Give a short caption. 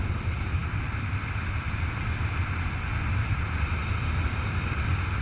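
Wind rushing over the microphone in gliding flight under a tandem paraglider: a steady deep buffeting rumble with a constant hiss above it.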